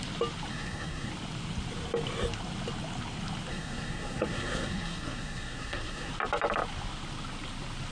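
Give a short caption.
Serbian chef's knife slicing cherry tomatoes on a wooden cutting board.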